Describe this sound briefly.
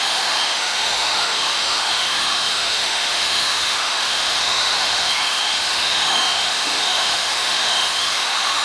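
Sure-Clip electric horse clippers running and cutting a horse's coat with a steady buzz and a thin high whine.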